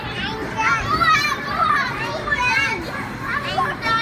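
Young children's excited voices, shouting and chattering, over steady room noise. A spoken phrase, "a good time", is heard at the very start.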